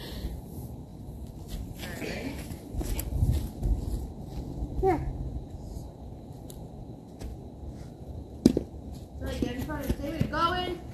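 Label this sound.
baseball glove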